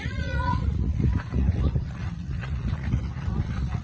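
Footsteps crunching on a gravel path with wind rumbling on the microphone, and a short wavering cry in the first second, a child's voice or a farm animal.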